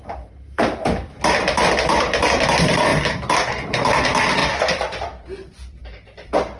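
A loud, rapid rattling clatter: a few single knocks, then many quick knocks in a row for about four seconds, and one more knock near the end. It is made as a sudden-noise test of the puppy's startle reaction.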